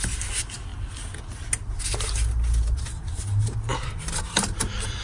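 Rubber turbo pipe on a Renault 1.5 dCi engine being pulled and twisted by hand to work it free: scattered clicks and scrapes over a low rumble.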